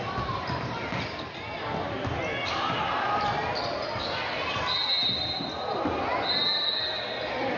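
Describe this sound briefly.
Gym crowd talking and calling out over a basketball game, with the ball bouncing on the hardwood floor, echoing in the large hall.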